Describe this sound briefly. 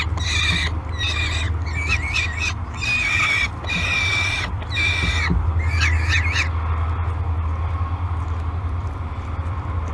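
Peregrine falcon calling.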